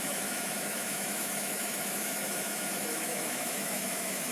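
Steady hiss of water spraying from a fire hose's revolving head branch, which throws a wide, misty spray, with a running engine, typical of a fire pump, underneath.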